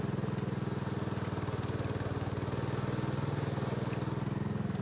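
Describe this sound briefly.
Small engine of a walk-behind two-wheel tractor running steadily.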